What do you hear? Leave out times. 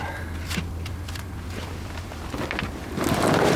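A large wels catfish being landed at the side of a boat.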